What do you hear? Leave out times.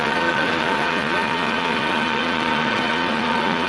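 Iveco Magirus turntable ladder running as its ladder and basket are moved.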